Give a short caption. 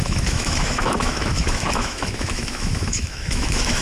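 Enduro mountain bike riding fast down a dirt singletrack: wind rumbling on the camera microphone and tyres on dirt, with frequent knocks and clatters as the bike goes over bumps.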